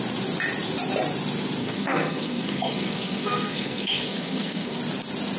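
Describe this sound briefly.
Onions, green chillies and curry leaves sizzling steadily in hot oil in a kadai, with turmeric powder just stirred in. A few short clinks of the steel slotted spoon against the pan cut through the sizzle.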